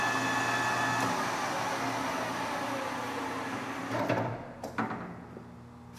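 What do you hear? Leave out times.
Acer Dynamic 1760G geared-head engine lathe running at about 885 RPM, a steady gear whine over the spindle hum.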